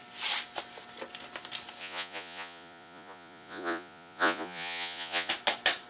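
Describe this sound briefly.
Clinks and knocks of a glass jar and plastic containers handled on a kitchen counter.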